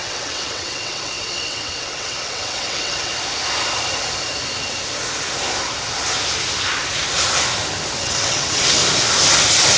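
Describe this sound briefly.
Jet trainers on their take-off rolls, one after another.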